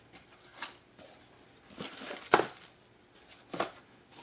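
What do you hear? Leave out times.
Small cardboard box being opened and its contents handled.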